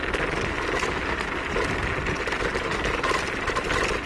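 Techlife X7S electric scooter riding over a rough, muddy forest track: a steady rumble of tyres and wind on the microphone, with scattered knocks and rattles from the ride.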